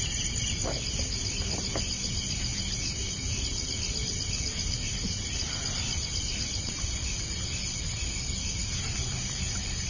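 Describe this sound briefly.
Steady chirring chorus of night insects, several high-pitched voices at once with a fine pulsing rhythm.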